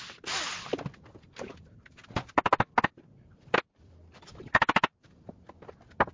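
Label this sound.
scraper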